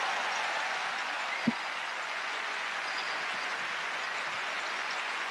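Tennis crowd applauding in a steady wash, swelling at the start and then easing slightly. A single dull thump stands out about two seconds in.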